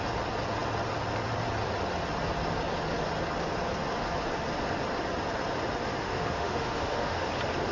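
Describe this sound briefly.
Steady outdoor background noise: an even hiss with a faint low hum, unchanging throughout, with no distinct club strike standing out.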